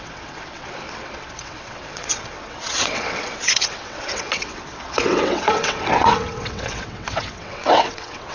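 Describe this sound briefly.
Wooden spoon stirring ground-beef chili in a cast iron Dutch oven.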